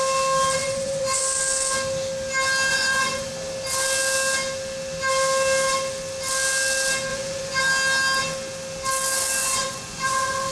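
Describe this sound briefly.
DATRON M8Cube CNC milling spindle turning a single-flute stepped end mill at 32,000 RPM, a steady high whine, while roughing a pocket with a 2 mm full-width cut.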